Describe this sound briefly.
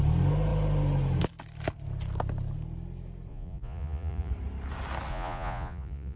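Car engine running low and slow as a tyre rolls over and crushes a plastic drink bottle on asphalt, with sharp cracks and a short hiss of liquid spraying out.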